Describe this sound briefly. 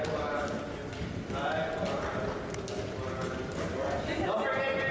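A group of people talking over one another in a large hall, with a few short sharp taps among the chatter.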